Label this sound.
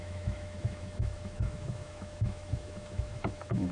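electrical hum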